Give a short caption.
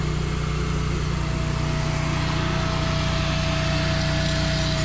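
Angle grinder grinding on a semi truck's steel driveshaft, its whine sinking slightly under load, over the steady drone of a running engine.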